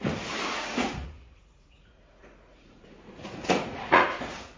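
Scissors slitting the packing tape on a cardboard box: a rasping scrape in the first second. Near the end come several sharp knocks and rustles as the cardboard flaps are handled, the loudest about four seconds in.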